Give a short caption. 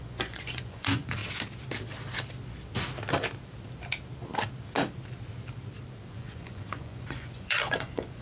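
Trading cards in plastic sleeves and a clear plastic card case handled on a table: soft sliding and shuffling, broken by sharp plastic clicks and taps, four of them loud.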